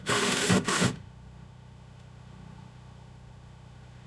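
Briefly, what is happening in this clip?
A hammer tapping on a wooden deck rail.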